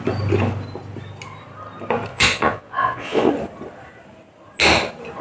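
White plastic two-way switches being handled and set down on a wooden board: three sharp clicks, a second or two apart, with faint rustling of wires between them.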